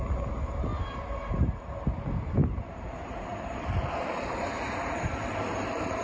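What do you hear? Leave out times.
Electric passenger train approaching along the track.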